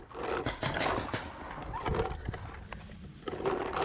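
Paintball markers firing: a quick string of sharp pops about a second in, with more single pops after it.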